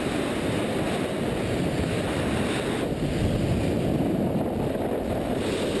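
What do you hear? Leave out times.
Steady rush of freefall wind buffeting a skydiver's helmet-camera microphone.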